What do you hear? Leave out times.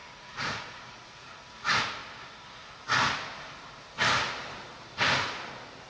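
Norfolk & Western Class J No. 611 steam locomotive starting away.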